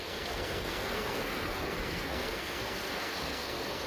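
North Sea surf breaking and washing over the shallows at the shore, a steady rushing wash with no single standout event.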